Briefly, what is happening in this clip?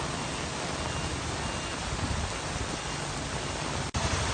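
Heavy cyclone rain.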